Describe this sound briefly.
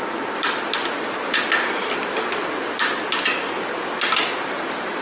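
Scattered sharp clicks and taps of a torque wrench and socket extension working the bolts of a cast-iron exhaust manifold on a Chevy 350 small block as they are torqued to 20 foot-pounds.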